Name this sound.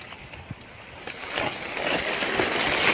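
rustling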